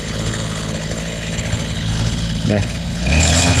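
Brush cutter engine idling steadily, then revving up near the end as the operator starts to clear tall vegetation.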